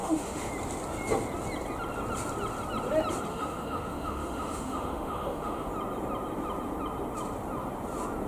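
Low steady drone of a light aircraft's single piston engine, a Cessna U206F Stationair flying high overhead, with a bird calling in a quick run of short falling notes from about one and a half seconds in to about six and a half seconds in.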